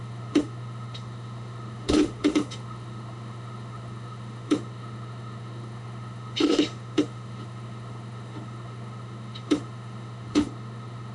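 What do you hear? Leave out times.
Hard disk drive inside a Dell Dimension 4700 desktop, recorded from inside the case: sharp head-seek clicks over the computer's steady hum.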